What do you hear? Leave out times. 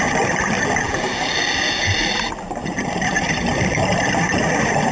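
Scuba diver's regulator breathing heard underwater: a steady rush of exhaled bubbles.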